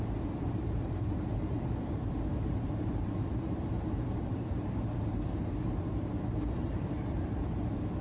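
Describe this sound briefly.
Steady cabin noise inside a Boeing 737-800 airliner in flight, heard from the front row of seats: an even low rumble of airflow and engines with a faint constant hum.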